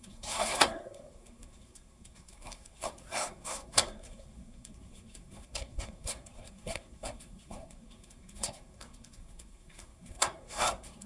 wood stove damper 01
I mess around with the damper on a wood stove as it burns. You can hear it heating up in the background.
scratch, metal, flame, bang, stove, fireplace, burn, pull, heat, fire, flames, burning